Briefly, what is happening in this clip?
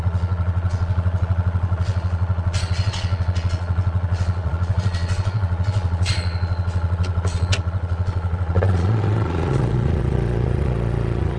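Side-by-side utility vehicle's engine idling steadily.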